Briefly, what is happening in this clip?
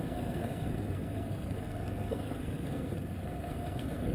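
Yamaha Serow's single-cylinder four-stroke engine running as the trail bike rides along.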